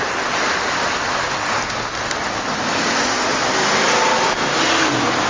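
Street traffic: cars driving past on a busy road, a steady rush of road noise, with a low engine hum coming in about four and a half seconds in.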